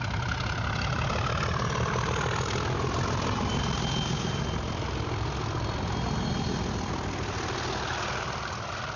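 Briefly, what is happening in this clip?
Class 37 diesel locomotives hauling snowploughs pull away and pass close by with their engines working hard.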